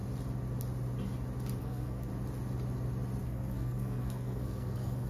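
Steady electrical hum of an induction cooktop running, with a few faint clicks of a silicone spatula stirring in a nonstick pan.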